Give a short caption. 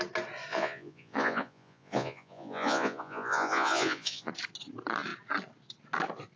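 A knife cutting bananas and knocking and scraping on plastic plates.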